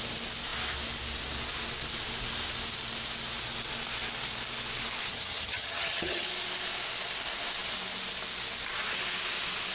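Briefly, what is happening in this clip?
Ground-beef balls and patties sizzling steadily on a hot flat-top griddle.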